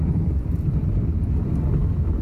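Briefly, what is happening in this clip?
A snowmobile towing a sleigh along a packed snow trail: a steady, loud, low rumble of the engine and the runners on the snow, with scattered small clicks and rattles.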